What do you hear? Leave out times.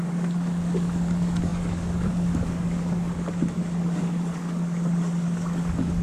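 Electric trolling motor on a bass boat humming at one steady low pitch.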